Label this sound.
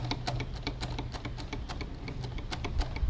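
hand tool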